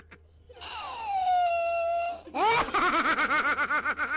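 High-pitched laughter: a long squeal that falls in pitch and holds for over a second, then a rapid run of 'ha-ha-ha' pulses from about halfway in.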